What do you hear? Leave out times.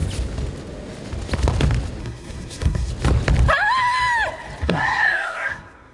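Bare feet thudding on the competition mats with sharp knocks of contact as two karateka exchange techniques.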